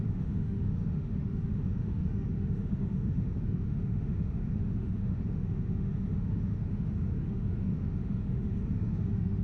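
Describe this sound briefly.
Steady low rumble of a Boeing 787-9's engines and airflow heard inside the passenger cabin during the climb after takeoff.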